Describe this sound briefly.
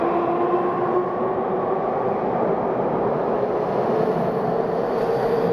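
Yokohama Minatomirai Railway Y500 series electric train pulling out and accelerating past.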